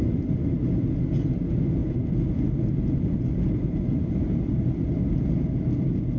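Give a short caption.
Steady cabin noise of a Boeing 737-800 on approach, heard from a seat over the wing: a deep, even rumble of its CFM56 jet engines and airflow.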